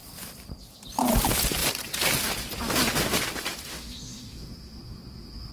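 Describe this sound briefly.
Dry leaves and fronds rustling and crackling in loud bursts.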